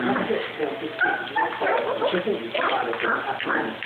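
Young border collie puppies whining and yipping in short bursts as they play, with talk in the background.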